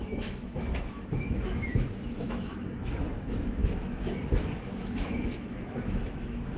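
Passenger train running, heard from inside a coach: a steady rumble with frequent clacks and rattles of the wheels over the rails. A few louder knocks come about 1.5, 3.5 and 4.5 seconds in.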